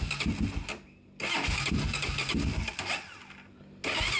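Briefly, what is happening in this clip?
Honda Sportrax 400EX quad's electric starter cranking its single-cylinder engine in three bursts with short pauses between, the engine turning over without catching. The freshly revived AGM battery is cranking the engine.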